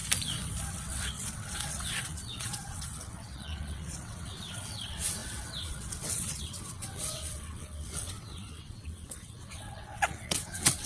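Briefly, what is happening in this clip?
Leaves and thin branches of a small sapling rustling and knocking as a young macaque climbs, hangs and swings on it, with scattered sharp clicks. Faint short calls and a steady faint high hum sit in the background.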